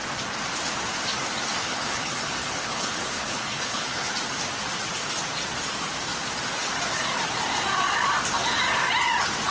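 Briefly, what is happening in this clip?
A steady hiss like falling rain.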